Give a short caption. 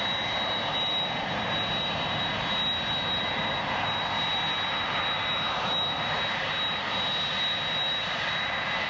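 Boeing 767-300's twin turbofan jet engines running at low power as the airliner taxis slowly past: a steady rushing noise with a high whine held on one note.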